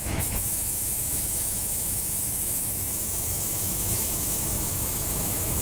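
Automotive paint spray gun hissing steadily as compressed air blows through it while triggered, with a low rumble underneath.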